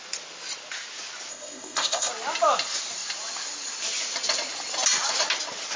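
An aluminium cooking pot handled on a portable gas stove: scattered metal clicks and knocks over a low sizzle and hiss, with one sharp knock about four and a half seconds in, the loudest sound.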